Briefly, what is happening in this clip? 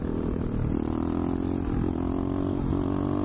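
125cc pit bike's single-cylinder engine running under way, its pitch rising and falling as the throttle is worked and gears change.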